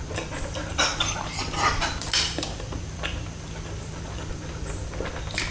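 Close-miked chewing of a chicken burger, with wet lip smacks and mouth clicks that come thickest about a half to two and a half seconds in and a fresh bite into the soft bun near the end. A low steady hum runs underneath.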